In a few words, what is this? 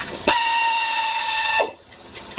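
air tool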